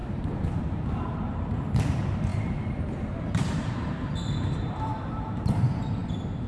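A volleyball being struck by players' hands and forearms: three sharp hits about a second and a half apart, echoing in a large hall.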